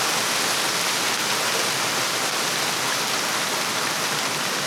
Soundscapes > Nature
Raleigh Forest Rain
Nothing but the sounds of rain hitting the leaves of the tall trees. Recorded from a crawlspace, keeping my recorder safe from the heavy rain outside, facing the forest. No thunder, just rain. Cut to loop, for any sort of application. Recorded on a Tascam DR-100mkii, processed in Pro Tools.
raleigh, soundscape, rain, ambient, nature, ambiance, raining, forest, field-recording, rainstorm